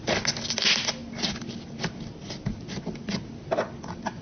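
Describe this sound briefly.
Thick pink slime being poked, pressed and folded by hand in a plastic tub, giving sticky crackles and small pops in irregular bursts.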